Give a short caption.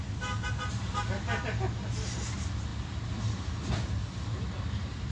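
Steady low rumble of a vintage train running, heard from inside a passenger carriage.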